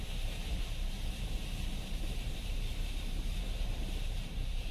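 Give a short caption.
Car driving slowly through shallow floodwater, heard from inside the cabin: a steady low rumble of engine and tyres under a continuous swish of water.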